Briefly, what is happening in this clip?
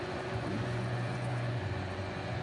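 Steady workshop machinery hum and rumble.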